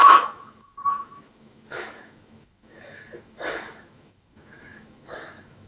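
A man breathing hard from the exertion of handstand push-ups: one sharp, loud exhale just after the start, then four fainter short breaths spread over the next few seconds.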